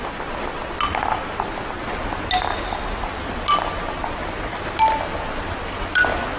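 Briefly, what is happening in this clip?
Wooden ball knocking against tuned wooden pieces.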